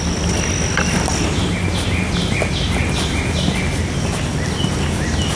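Park ambience: a bird repeats short downward-sliding calls about twice a second over a steady high insect drone, which drops out for a couple of seconds. Two sharp clicks come about a second in.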